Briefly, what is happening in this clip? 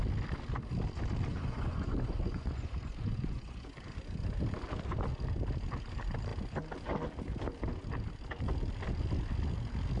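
Orbea Oiz full-suspension mountain bike descending rocky dirt singletrack: wind rumble on the microphone with tyres on loose stones and frequent clicks and rattles from the bike.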